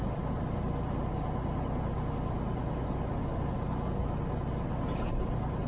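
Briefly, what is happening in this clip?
Semi truck driving at road speed: a steady low engine and road rumble, broken by about half a dozen brief knocks.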